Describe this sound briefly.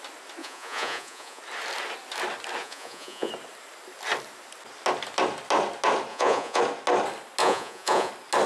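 A tool striking wood over and over.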